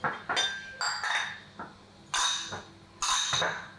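Small white ceramic bowls clinking against each other as they are stacked: several separate sharp clinks, each with a brief ring.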